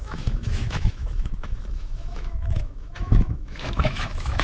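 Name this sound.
pouring water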